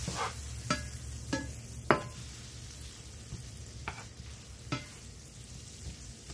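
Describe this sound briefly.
Green and yellow beans sizzling in garlic butter in a skillet while a wooden slotted spatula tosses them, knocking and scraping against the pan about a dozen times.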